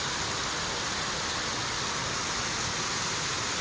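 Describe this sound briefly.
Waterfall: water cascading over stepped rock ledges, a steady, unbroken rush.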